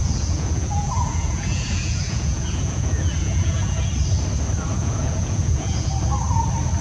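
Forest ambience: a steady high-pitched insect drone, with short bird calls repeating every second or so, over a low steady rumble.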